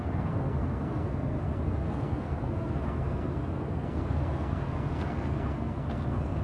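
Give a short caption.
Low, steady rumble of boat engines running in the harbour, over a haze of water and wind noise.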